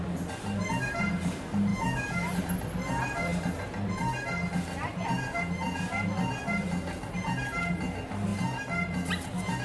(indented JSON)
{
  "title": "Villavicencio, Meta, Colombia - Mercados Campesinos 7 Marzo 2015",
  "date": "2015-03-07 09:10:00",
  "description": "Ambiente sonoro en los Mercados Campesinos que se realizan cada 15 días en el polideportivo del barrio la Esperanza séptima etapa.",
  "latitude": "4.13",
  "longitude": "-73.63",
  "altitude": "441",
  "timezone": "America/Bogota"
}